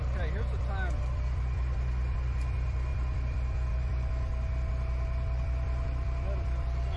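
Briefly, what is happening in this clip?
Cessna 175's piston engine and propeller running steadily during a ground run, heard from inside the cabin as a loud, even drone. The run is to circulate leak-detector dye through the oil so the leaks show up.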